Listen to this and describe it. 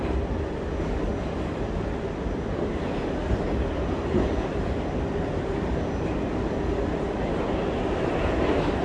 NYC Subway. A train express on northern Manhattan. 10 PM
Subway train off peak hours going Southbound on upper manhattan. Noisy car. A couple of stops. Some people chatter.